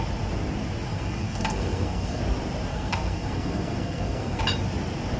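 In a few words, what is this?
hand tool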